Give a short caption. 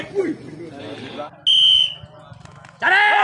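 Men shouting long, loud, drawn-out calls, four of them in two pairs, with a short high whistle-like tone just before each pair: pigeon handlers calling the racing males down to the female pigeons they hold up as lures.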